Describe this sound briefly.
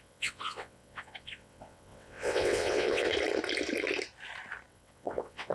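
Close-miked eating: crunchy bites and chewing in short bursts.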